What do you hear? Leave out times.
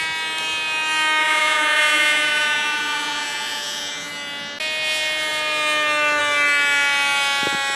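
Radio-controlled model jet's engine running in flight: a steady high buzzing tone whose pitch slowly rises and falls with the throttle.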